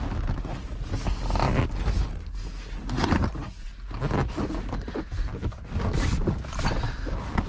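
Irregular scraping, rustling and knocks of car interior trim and rear-seat parts being handled and worked loose.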